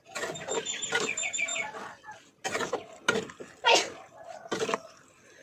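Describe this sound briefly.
Metal spatula scraping and knocking against a metal wok as pork leg pieces and glass noodles are stirred and tossed, in irregular strokes.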